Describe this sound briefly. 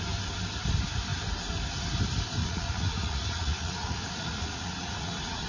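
GWR 5600-class 0-6-2 tank engine 5643 hissing steam and rumbling as it moves slowly away from its carriages, with a few sharper knocks in the first part.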